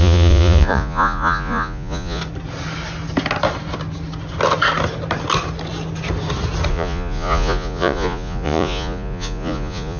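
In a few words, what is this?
beer cans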